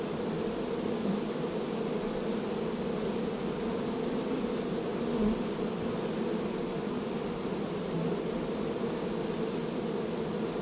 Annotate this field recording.
Bees/Vajkard/International Workshop of Art and Design/Zoom h4n